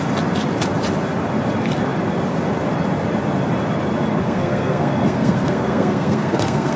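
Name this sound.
ambience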